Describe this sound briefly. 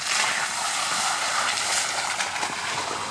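An SUV's tyres crunching and squelching over a gravel and mud trail as it drives slowly toward the microphone, growing louder as it nears.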